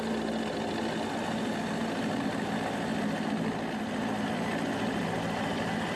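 Small CNC-converted X2 mini mill with an end mill cutting cast iron: the spindle motor runs steadily under a continuous rough cutting noise, which gets rougher shortly after the start.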